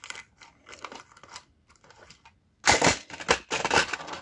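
Small clear plastic storage drawers being handled: faint clicks and rustles as one is put back in the rack, then about three seconds in a louder scraping rattle as a drawer full of cowrie shells is slid out, the shells shifting inside.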